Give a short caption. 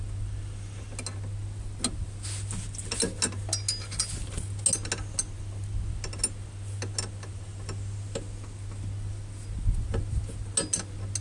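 Spanner working a steering track rod end locknut on a mobility scooter: irregular sharp metal clicks and clinks, some with a short metallic ring, with a quick run of clicks late on as it is tightened.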